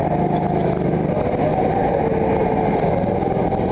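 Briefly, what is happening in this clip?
Go-kart engine heard onboard, revving up and dropping off over and over as the kart laps the track, its pitch rising and falling with speed over a steady rumble.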